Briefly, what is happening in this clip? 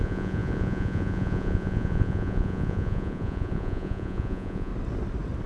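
Motorcycle engine and wind rush at steady cruising speed, heard through an onboard camera.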